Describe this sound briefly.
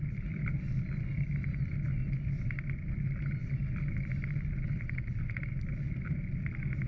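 Steady rumble of wind on the microphone and ride noise from a camera moving fast along the riverside path, with faint rattles and clicks over it.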